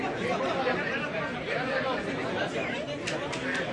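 Several men talking over one another in a crowded room: overlapping chatter.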